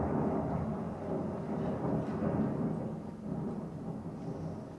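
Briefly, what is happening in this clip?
A loud, low rumble from the production's sound score.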